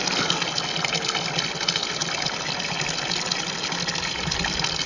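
Running water: a steady, even rush that starts abruptly at the very beginning.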